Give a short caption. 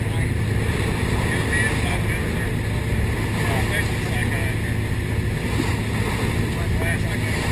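A small motorboat's engine running steadily underway, an even low hum with water and wind noise around it.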